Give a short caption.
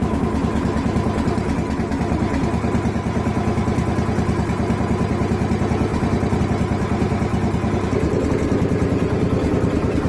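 Wheel Horse Raider 10 garden tractor engine cold-started with the key.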